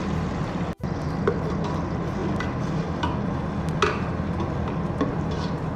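Metal spatula scraping and tapping against a pan, about six sharp strokes, as ginger-garlic paste is stirred into fried onions, over a steady sizzle of frying oil.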